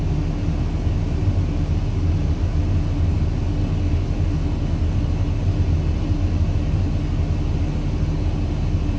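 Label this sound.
engine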